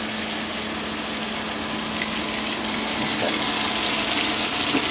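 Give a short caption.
Flour-dredged veal cutlets sizzling in hot vegetable oil and butter in a frying pan.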